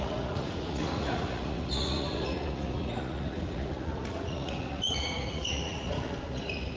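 Badminton doubles rally in a large echoing hall: sharp racket hits on the shuttlecock about four and a half, five and a half and six and a half seconds in, with short high sneaker squeaks on the court floor.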